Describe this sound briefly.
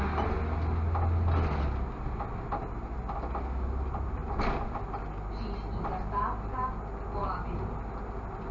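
Irisbus Citelis CNG city bus running under way, heard from the driver's cab.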